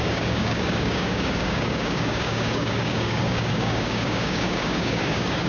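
An engine running steadily, a low drone under a loud, even rushing noise.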